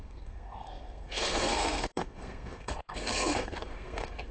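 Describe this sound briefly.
Close-miked eating of spicy boneless chicken feet with chopsticks: bites and chewing with many small crunchy clicks.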